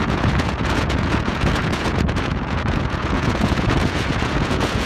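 Strong gale wind blasting the microphone in loud, gusty low rumbles, with storm waves breaking on the rocky shore underneath.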